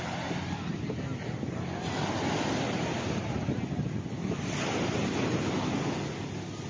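Small sea waves breaking and washing up the sand, the surf rushing in two surges, with wind buffeting the microphone.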